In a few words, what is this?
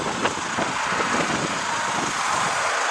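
jet engine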